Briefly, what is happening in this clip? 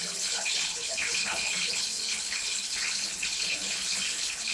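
Rolled pork chop morcon frying in hot oil in a pan, a steady sizzle throughout.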